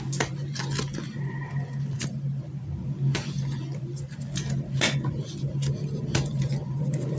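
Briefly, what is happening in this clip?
Hands squeezing and tapping squishy anti-stress toys: irregular crackles and clicks over a steady low hum.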